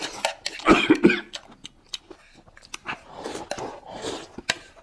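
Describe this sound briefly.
Close-up eating sounds coming in bursts with short pauses: noodles being slurped and chewed, with chopsticks and a spoon clicking against a plate and a glass bowl.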